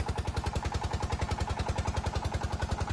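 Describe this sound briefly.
Single-cylinder diesel engine of a công nông farm truck chugging in a fast, even beat as the truck drives through deep mud.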